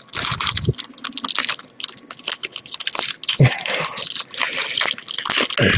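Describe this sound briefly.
Foil wrapper of a Pokémon trading-card booster pack torn open and crinkled by hand, the cards slid out, giving many irregular crackles and rustles with a couple of dull thumps.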